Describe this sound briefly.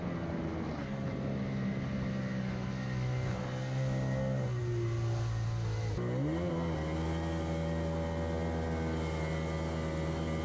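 Jet-drive outboard motor on an aluminium jon boat running under way, its engine note shifting with the throttle.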